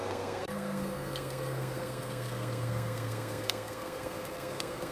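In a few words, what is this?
countertop oven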